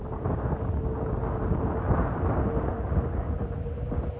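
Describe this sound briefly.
Storm-force gusts of wind buffeting the microphone, a loud low rumble.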